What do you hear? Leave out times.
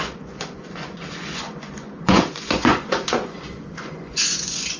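Small metal quick-release parts being handled on a tabletop: scattered clicks and clinks, several sharper knocks, and stretches of rustling.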